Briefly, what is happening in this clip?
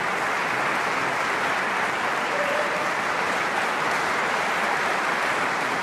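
Concert audience applauding steadily.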